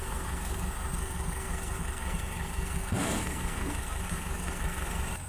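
4x4 engine idling steadily, with one sharp, heavy thump about three seconds in.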